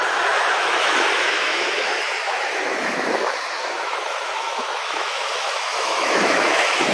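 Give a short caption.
Surf washing up on a sandy beach, rising and falling in three slow swells.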